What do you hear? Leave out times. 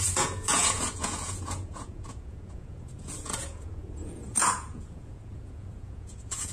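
A thin metal windshield sheet being handled and assembled, with metal pins pushed through it.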